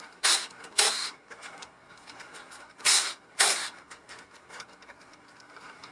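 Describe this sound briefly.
Cordless power tool spinning off the 11 mm connecting rod bolts on a GM LS 5.3 V8.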